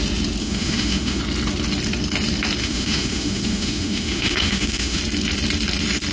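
Egg and cheese omelette softly sizzling in a frying pan over a low gas flame, a steady hiss with a faint low hum beneath. There are a few faint taps about four and five and a half seconds in.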